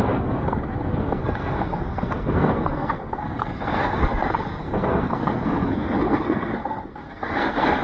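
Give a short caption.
Wind rushing over the microphone of a snowboarder's point-of-view camera, with the board scraping and sliding over snow on a fast run.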